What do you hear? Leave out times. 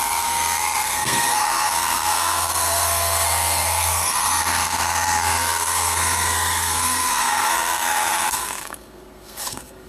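Small DC motor of a homemade cardboard-box grinder running steadily with its grinding disc spinning free, a whine made of several even tones.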